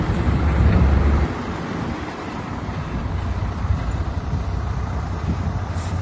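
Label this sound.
diesel engine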